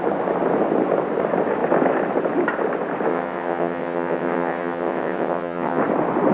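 Sound of a polo match in progress, galloping horses and a crowd, as a dense, steady crackling roar that swells louder near the end.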